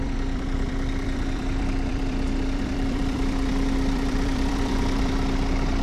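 Semi-truck's diesel engine idling steadily, with a constant hum.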